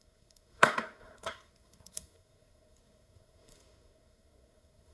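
Metal parts clicking as a threaded fitting is turned into a hand pump's base: one sharp click about a second in, then two fainter clicks.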